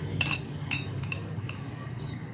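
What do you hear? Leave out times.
Metal spoon and tableware clinking against a ceramic bowl and plate: several short, sharp clinks spread out.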